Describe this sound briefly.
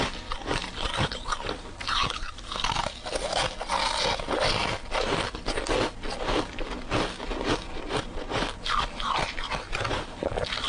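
Shaped pieces of ice being bitten and chewed close to a clip-on microphone: a steady run of sharp, irregular crunches and crackles as the ice breaks between the teeth.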